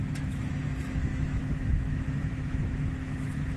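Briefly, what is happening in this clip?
Engine idling with a steady, even drone.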